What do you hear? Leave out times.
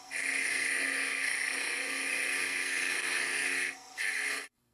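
Small wood lathe running while a hand-held turning tool cuts the spinning miniature workpiece.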